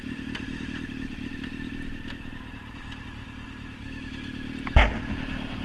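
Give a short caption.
Sports motorcycle engine running at a steady, unchanging note.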